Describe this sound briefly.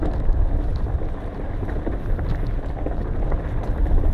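A mountain bike descending a rocky dirt trail, heard from a camera riding with it: wind rumbling on the microphone, tyres crunching over gravel, and frequent rattles and knocks from the bike over rough ground.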